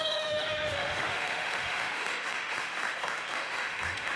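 Applause: many people clapping in a sports hall, players on court among them, with a dense patter of hand claps.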